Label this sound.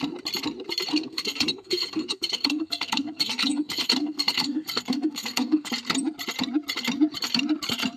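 pouring water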